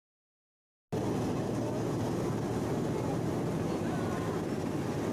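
Silence for about a second, then a miniature railway train ride begins abruptly: a loud steady rumble of the train running on the track, with wind rushing over the microphone.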